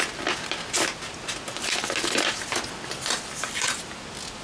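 Paper sticker sheet being handled and flipped, with a sticker worked off it: a quick run of sharp paper rustles and crackles that stops about four seconds in.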